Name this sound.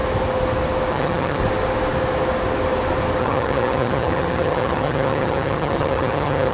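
wind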